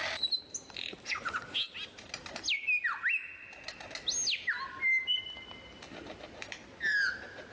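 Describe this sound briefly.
A Samyong songbird singing.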